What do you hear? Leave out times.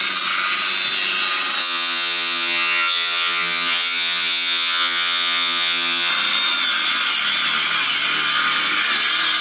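Angle grinder with a cutting disc cutting into the steel centre of a riding-mower wheel around the hub: a loud, steady grinding screech.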